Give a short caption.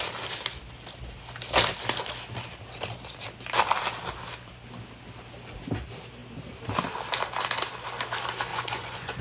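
Paper banknotes being handled: irregular rustling and crinkling in bursts.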